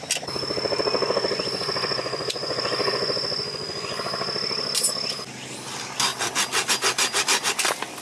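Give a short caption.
Hand saw cutting through dry branches for firewood, in three bursts of quick back-and-forth strokes with pauses between.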